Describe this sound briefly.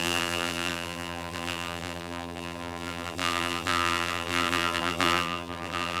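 Small electric grinding mill running, a steady motor hum with a rough grinding noise as cashew pieces are pushed down into it to make paste.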